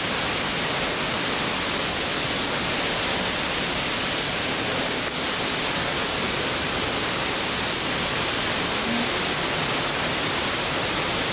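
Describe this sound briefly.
Category three hurricane's wind and driving rain.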